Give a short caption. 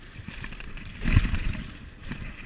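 Commencal Meta SX2 mountain bike riding fast over a dirt trail and wooden boardwalk slats: continuous tyre rumble and rattling from the bike.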